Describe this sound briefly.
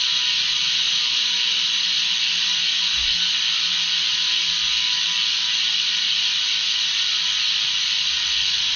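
Six-pawl ratchet freehub of a Superteam carbon rear wheel clicking as the wheel spins freely without pedalling. The clicks run together into a fast, even, high-pitched buzz.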